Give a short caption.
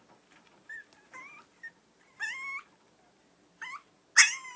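Long-coat Chihuahua puppy crying in a string of short, high-pitched whimpers and yips, each bending in pitch.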